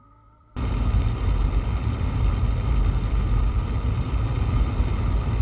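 Motorcycle riding at road speed, heard from a camera mounted on the bike: loud, steady wind noise over the microphone with the motorcycle running underneath. It cuts in abruptly about half a second in, after a quiet stretch with a faint hum.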